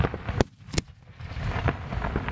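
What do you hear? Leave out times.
Fireworks display heard close to the launch batteries.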